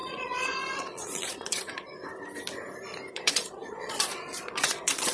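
A sheet of paper rustling and crinkling as it is handled, with many short clicks and taps, over a steady low hum; a brief rising tone comes near the start.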